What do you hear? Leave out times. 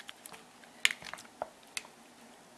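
Wooden and metal spoons stirring and breaking up cooked sticky rice in a wet brown-sugar and coconut-milk mixture in a glass bowl. Soft wet squishing, with a few scattered sharp clicks.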